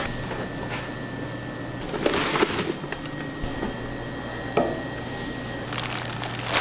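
Dumpling-making work: a few sharp knocks among bursts of scraping and rustling, over a steady low hum.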